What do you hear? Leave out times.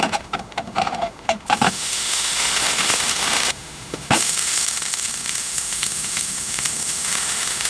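Egg, hash-brown patty and sausage sizzling in hot oil in a nonstick frying pan. A few clicks and knocks come first.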